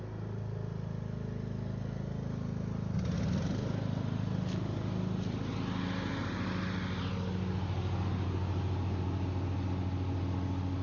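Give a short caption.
John Deere E100 ride-on lawnmower's engine running steadily as the mower is driven.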